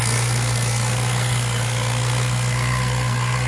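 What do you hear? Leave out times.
Mahindra 575 tractor's diesel engine running steadily with a constant low hum while it pulls a rotavator tilling dry, cloddy soil, growing gradually fainter as the tractor moves away.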